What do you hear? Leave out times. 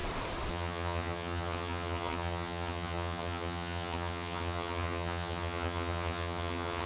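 Fountain jets splashing and falling into a basin: a steady rushing of water.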